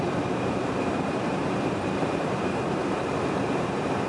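Steady driving noise inside an old pickup truck's cab at cruising speed: engine, tyres and wind blending into an even, unchanging noise, with a faint steady high tone above it.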